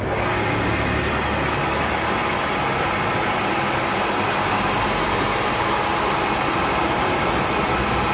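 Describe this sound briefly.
Milling machine running with a spiral end mill cutting into an aluminium piston crown, milling a clearance pocket: a steady, dense cutting noise over the machine's hum.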